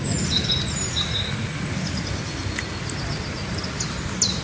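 Small birds chirping, with several short falling calls near the end, over a low, rough rumble.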